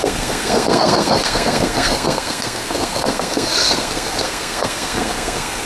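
Handling noise as a black plastic cover plate is fitted onto a plastic kayak deck: scattered light knocks and clicks, with a short stretch of rustling clatter about half a second in.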